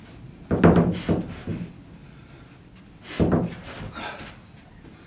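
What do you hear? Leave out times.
Wooden knocks and thuds of a plywood sheet being shoved and worked into place on wooden floor joists.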